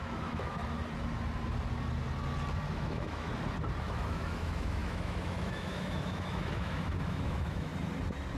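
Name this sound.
diesel train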